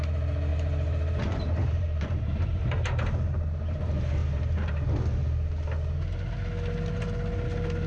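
Garbage truck engine running steadily, with scattered knocks and clatters from the truck body and hopper. A steady higher whine comes in about six and a half seconds in.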